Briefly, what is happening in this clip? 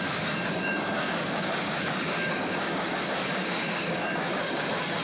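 Freight train of tank cars and covered hoppers rolling past: loud, steady noise of steel wheels on rail, with a clickety-clack of wheels passing over rail joints.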